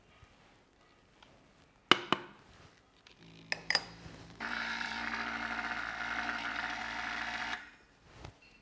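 Small electric motor of a flour sifter running steadily for about three seconds and then cutting off, after a few sharp knocks and clicks of the sifter against the mixing bowl.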